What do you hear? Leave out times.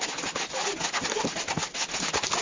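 Wooden stick stirring wet cement mix in a plastic basin: faint, quick scraping and slopping strokes.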